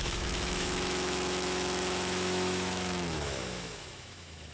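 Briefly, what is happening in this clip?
Airboat engine and propeller running up in stages, the pitch stepping higher each time, with a heavy blast of wind on the microphone.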